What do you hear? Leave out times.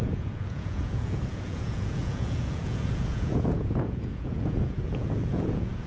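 Wind rushing over the microphone of a camera riding on a moving bicycle, a steady low rumble, mixed with the sound of city street traffic.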